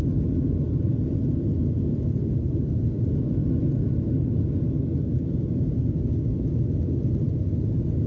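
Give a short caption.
Steady low rumble inside the cabin of a Boeing 737-900 taxiing, its CFM56-7B engines running at low taxi thrust with no spool-up.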